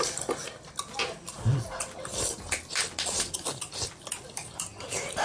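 Chopsticks clicking and tapping against the pan and small plates, with the mouth sounds of eating tteokbokki and glass noodles. A brief hummed voice sound comes about one and a half seconds in.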